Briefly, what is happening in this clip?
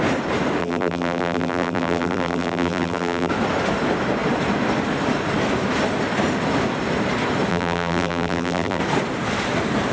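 Vintage 1930s R1–R9 subway train running at speed through a tunnel: a steady loud rumble of wheels on rail, with irregular clicks and clatter over rail joints.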